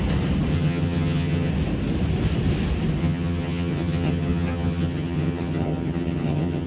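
New York City subway 4 train car running at speed on elevated track, heard from inside the car: a steady, loud rumble with wheel clatter over the rail joints. Another subway train passes on the adjacent track partway through.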